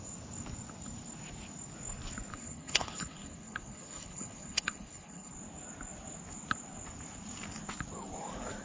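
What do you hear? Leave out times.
Chorus of insects: a steady, high-pitched, rapidly pulsing trill.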